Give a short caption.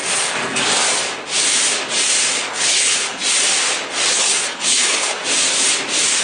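Hand sanding of body filler on a 1972 Ford truck's steel inner box side.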